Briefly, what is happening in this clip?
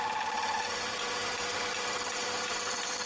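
Milling machine running a slitting saw through a bronze bar, cutting a slot.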